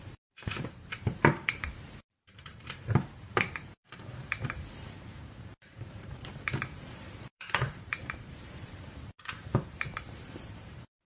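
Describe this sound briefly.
Dark grey LEGO pieces being pressed onto the studs of a tan baseplate, snapping into place with sharp plastic clicks.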